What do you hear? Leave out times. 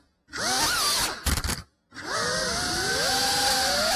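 FPV drone's electric motors and propellers whining, the pitch gliding up and down with the throttle.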